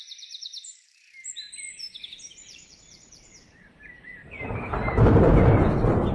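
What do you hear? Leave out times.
Birds chirping, with two rapid high trills.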